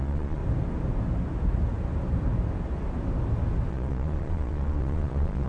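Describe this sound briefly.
Steady low rumble of a car driving at motorway speed: tyre and wind noise heard from inside the cabin.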